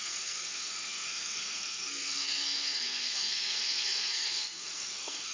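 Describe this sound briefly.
Angle grinder with a thin cutting disc cutting through steel plate.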